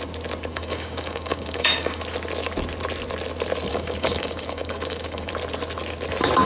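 Curry paste of ground spices and green seasoning sizzling and bubbling in a stainless steel pot, with fine, steady crackling and an occasional pop. Near the end come a couple of sharper knocks as sliced onions are dropped in.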